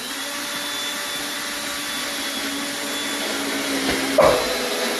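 Handheld cordless power tool motor running steadily for about five seconds, a hum with a high hiss, with one sharp knock about four seconds in.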